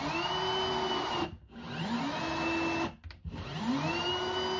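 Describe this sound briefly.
A handheld power drill drilling a pilot hole for a screw.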